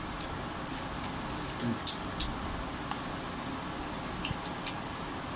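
Scattered soft clicks and squishes of roast chicken being pulled apart by hand over a plastic bag and eaten, over a faint steady hiss.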